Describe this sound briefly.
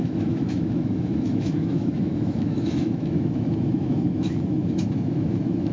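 Steady cabin roar of a Boeing 777 in flight, the engine and airflow noise heard from a window seat, with a few faint clicks over it.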